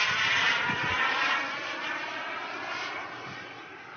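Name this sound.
model jet engine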